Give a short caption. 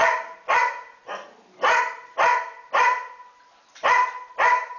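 A dog barking over and over in short, sharp barks, often two or three close together, with brief pauses between the runs.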